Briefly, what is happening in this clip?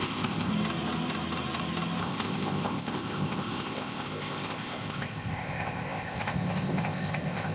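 Metal lathe running while a spiral-fluted drill in the tailstock bores into the face of the spinning metal blank: a steady machine hum with cutting noise.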